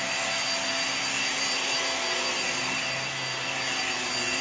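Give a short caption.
Hoover React Powered Reach upright vacuum cleaner running steadily while pushed back and forth over carpet. A high motor whine and airflow hiss sit over a lower hum that wavers slightly with each stroke.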